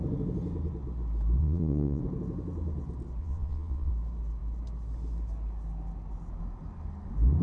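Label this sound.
car engine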